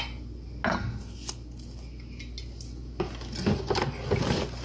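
Hard objects being handled and set down: one sharp clink about a second in, then a run of clatter and rustling over the last two seconds.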